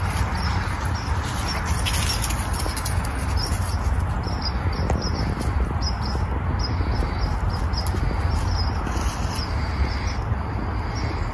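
Outdoor background noise: a steady low rumble and a soft rustling haze, with short high chirps repeating throughout.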